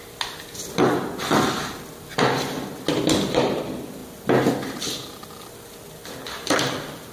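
Plastic clacks and knocks of a PoE injector, its power cord and plugs being handled on a tabletop while the power plug is pushed into a power strip: about nine sharp knocks, irregularly spaced.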